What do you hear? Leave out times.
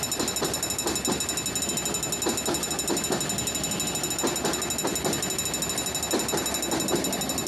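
Level-crossing warning bell ringing rapidly and continuously while an electric commuter train passes.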